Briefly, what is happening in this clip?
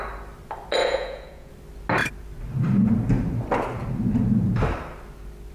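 A few sharp knocks and clinks of containers and a spoon on a kitchen bench, one with a short metallic ring.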